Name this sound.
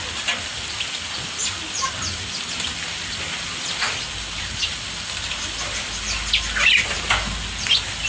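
bird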